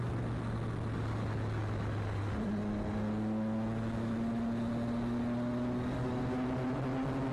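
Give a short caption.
Triumph Daytona 675's three-cylinder engine with a Yoshimura slip-on exhaust, heard from the moving bike under a loud, steady rushing noise.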